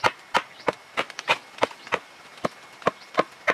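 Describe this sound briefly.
Wood being chopped with a blade.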